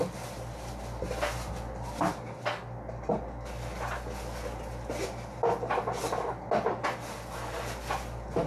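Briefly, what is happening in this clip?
Kitchenware being handled at a stove: scattered knocks and clinks of a metal bowl, pot and utensils, with plastic packaging rustling, over a steady low hum.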